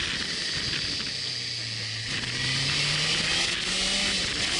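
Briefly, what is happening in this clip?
Motorcycle engine running under way.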